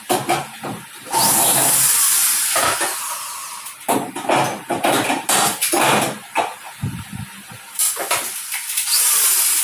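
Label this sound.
electric drill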